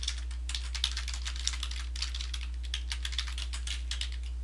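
Typing on a computer keyboard: a quick, uneven run of key clicks, over a steady low electrical hum.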